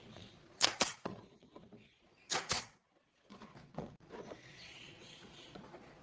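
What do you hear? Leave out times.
SOYI pneumatic nailer firing nails into pine slats and frame: about seven sharp shots at uneven intervals, with lighter knocks of wood being set in place between them.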